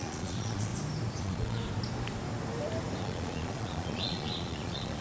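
Outdoor background: a steady low rumble with a few short, high bird chirps, one near the start and several close together near the end.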